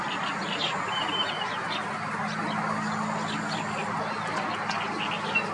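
Several wild birds chirping and calling in a busy background chorus of short, quick notes, over a steady low hum.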